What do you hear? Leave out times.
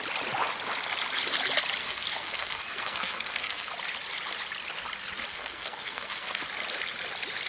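Kayak paddles dipping into river water: irregular small splashes with water trickling and dripping off the blades.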